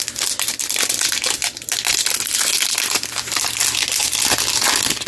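Trading-card pack wrapper being torn open and crinkled by hand, a dense run of irregular crackles and rustles.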